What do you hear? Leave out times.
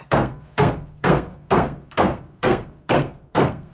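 Hammer blows along the cut sheet-metal edge of a car body, worked into a safety edge.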